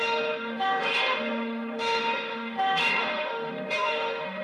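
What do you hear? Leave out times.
Several church bells ringing together in a full peal.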